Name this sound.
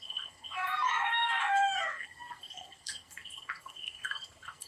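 rooster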